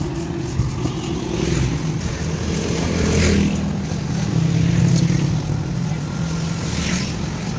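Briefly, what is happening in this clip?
Low, steady rumble of street traffic and engines, with faint background voices.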